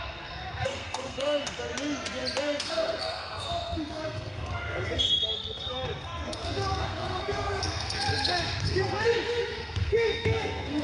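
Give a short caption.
Spectators and players talking and shouting over one another in an echoing gym, with a basketball bouncing on the hardwood court during play.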